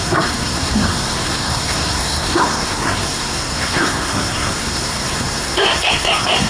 TaoMi River, 桃米生態村 Nantou County - Frogs chirping
Frogs chirping
Zoom H2n MS+XY